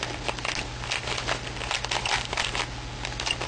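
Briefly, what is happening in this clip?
Rubik's Cube layers being turned by hand: irregular runs of quick plastic clicks and clacks with short pauses between them, over a steady low hum.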